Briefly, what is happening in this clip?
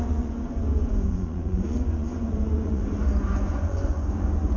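Renault Clio 182's 2.0-litre four-cylinder engine running on track, heard from inside the cabin over heavy road and wind rumble.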